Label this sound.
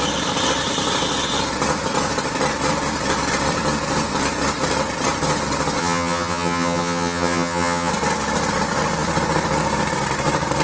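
car engine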